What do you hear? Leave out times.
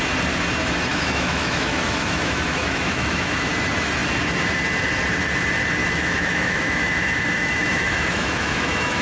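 Steady drone of woodworking factory machinery, electric motors and circular saws running.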